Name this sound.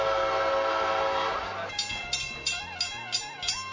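train horn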